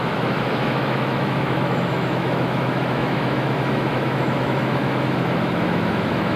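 Distant diesel locomotive engine drone, a steady low hum, as a heavy freight train approaches up a curving mountain line.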